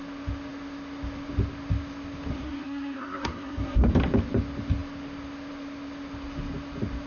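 A steady electrical hum runs under a few soft low thumps. About three and a half seconds in comes a loud cluster of knocks and thumps lasting about a second.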